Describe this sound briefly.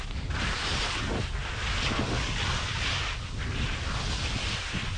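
Wind buffeting the microphone while skis scrape and hiss over soft spring snow on a fast descent, the scraping swelling with each turn.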